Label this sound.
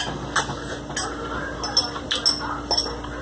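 utensils on bowl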